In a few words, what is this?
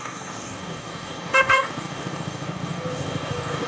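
vehicle horn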